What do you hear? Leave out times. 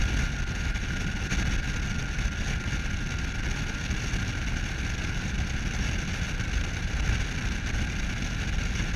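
Steady rush of wind and road noise from a vehicle travelling at speed alongside a moving train, a continuous deep rumble under an even hiss.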